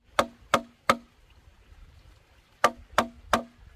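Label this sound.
wood striking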